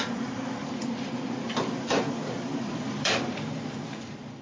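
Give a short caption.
Standing Swedish Du-class electric locomotive giving a steady low hum, with a few sharp clicks and knocks.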